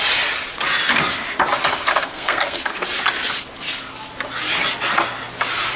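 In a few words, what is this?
handling noise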